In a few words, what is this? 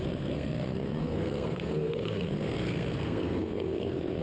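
ATV engine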